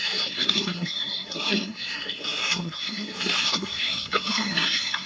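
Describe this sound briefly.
Cow being milked by hand: jets of milk squirting rhythmically into a steel bucket.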